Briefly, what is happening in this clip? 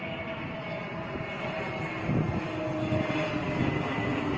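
Airbus A320neo on final approach.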